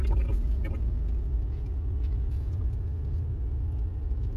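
Steady low rumble heard inside a Ford pickup's cab as it drives slowly over a gravel and dirt track: engine and tyre noise.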